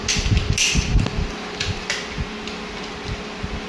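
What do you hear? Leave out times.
Irregular light clicks and knocks of hard plastic being handled: a toy remote-control stunt car, its batteries and battery holder being fitted and put together.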